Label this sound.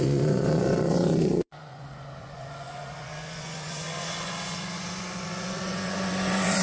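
motorcycle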